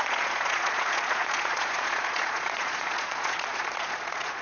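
Large audience applauding, a dense run of clapping that begins to die away near the end.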